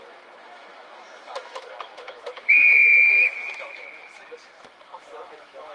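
A referee's whistle gives one sharp, steady blast of under a second, about two and a half seconds in, signalling the restart of play in a rugby sevens match. Scattered voices from players and spectators can be heard around it.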